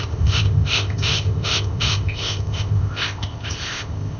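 Early-1900s Superior lather-catcher safety razor scraping through beard stubble in quick short strokes, about four a second: the sound of a blade cutting well. The strokes stop near the end.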